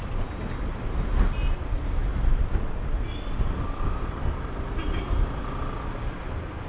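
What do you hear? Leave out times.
Wind buffeting the microphone of a moving motorcycle, a dense low rumble that flutters in level, over the running of the bike and the surrounding road traffic.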